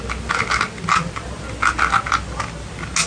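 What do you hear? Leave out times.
Plastic 4x4 speedcube being turned quickly by hand: faint, irregular clicks and scrapes as the layers snap round.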